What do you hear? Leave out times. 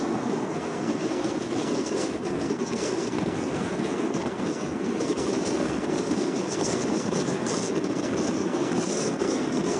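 Steady road noise of a car travelling at highway speed, mostly tyre roar with wind noise over it.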